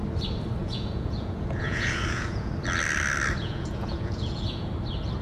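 Hooded crow cawing twice, about one and a half seconds in and again a second later, the second caw louder and hoarse. A small bird chirps steadily underneath in short falling notes, about two a second.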